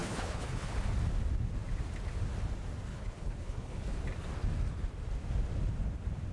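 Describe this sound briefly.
Wind and ocean waves rushing around a sailing yacht under way in choppy open sea.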